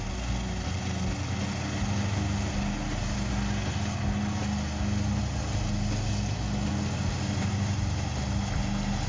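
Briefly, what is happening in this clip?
Zero-turn riding mower's engine running steadily while it mows tall, dry grass.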